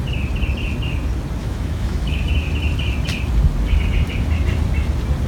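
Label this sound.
hummingbird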